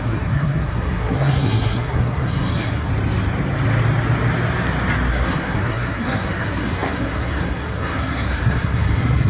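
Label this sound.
traffic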